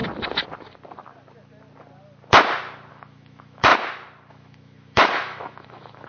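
Three pistol shots from a Tanfoglio Limited, spaced about 1.3 seconds apart, each a sharp crack that trails off quickly.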